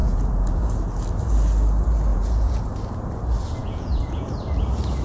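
Footsteps pushing through undergrowth and dry twigs, with irregular crackles and a heavy low rumble on the phone microphone. A few short chirps, like a bird's, come about three and a half seconds in.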